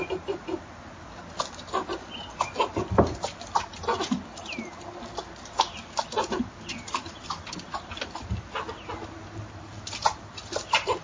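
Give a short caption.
Tree squirrel giving short, clucking alarm calls over and over in irregular runs, the scolding a squirrel aims at a dog below it.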